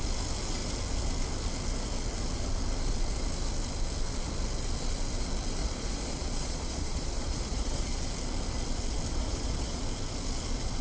Via Nenni Pietro, Forte dei Marmi LU, Italia - Electric line noise in a wet day
Noise of the electric high-tension line over the school in a wet day, Caranna, Forte dei Marmi, Versilia, Italy
Recorded with a Tascam DR-05 V.2